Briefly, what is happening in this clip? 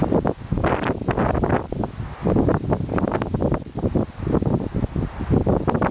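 Wind buffeting the microphone in irregular gusts, a loud, uneven rumble with no speech.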